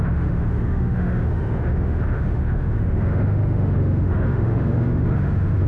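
A loud, steady low rumble with a low hum running under it, as heard through a small camera's microphone moving along a busy city road.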